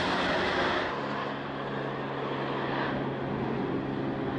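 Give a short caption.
Corvette C8 ZR1 prototype's twin-turbo V8 at speed.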